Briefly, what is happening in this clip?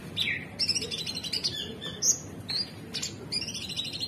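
Male orange-bellied leafbird singing a long, varied run of rapid high chirps, whistles and buzzy trills.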